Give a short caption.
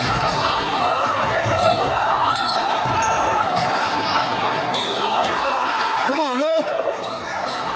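Basketball being dribbled on a hardwood gym floor during play, under a steady din of many overlapping voices from spectators and players, echoing in a large gymnasium.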